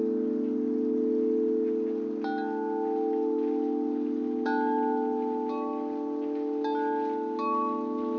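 Large tubular metal wind chimes ringing with deep, long-sustained overlapping tones. Fresh strikes sound about five times, every second or two, each adding a brighter tone over the steady ring.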